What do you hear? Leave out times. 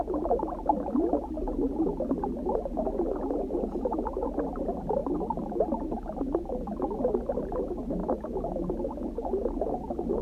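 Continuous underwater water ambience: steady muffled bubbling and gurgling, with a fine crackle of small bubbles and almost nothing in the high end.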